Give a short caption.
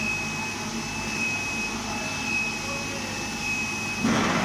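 Overhead hoist of a single-wagon vat phosphating line lifting a jig out of a tank.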